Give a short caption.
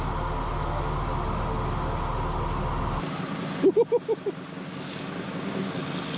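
Volkswagen Touareg TDI diesel engines running at a steady pitch while a Touareg climbs a steep muddy bank.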